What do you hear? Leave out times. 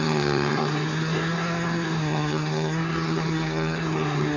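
Two-stroke chainsaw running at high revs.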